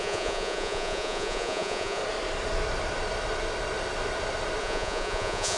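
Diesel heater's hot-air blower fan running steadily at high speed: a constant rush of air with a faint steady whine.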